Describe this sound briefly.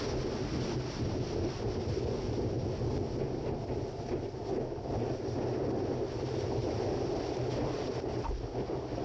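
Rushing whitewater and spray around a stand-up paddleboard riding a wave, heard through a board-mounted action camera, with heavy wind rumble on the microphone.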